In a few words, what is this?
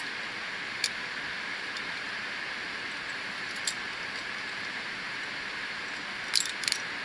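carabiners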